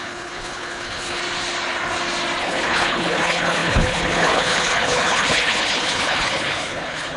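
Radio-controlled scale AS350 Écureuil model helicopter flying past: its steady rotor and drive noise grows louder as it comes close, then fades as it moves away. A brief low thump about three and a half seconds in.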